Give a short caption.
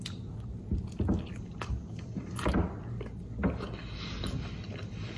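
A person chewing a mouthful of bacon cheeseburger close to the microphone.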